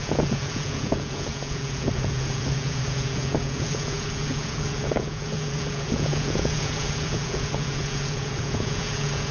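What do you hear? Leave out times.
Outboard motor running steadily as a boat trolls, a constant low drone, with wind buffeting the microphone and irregular knocks as the hull meets the chop.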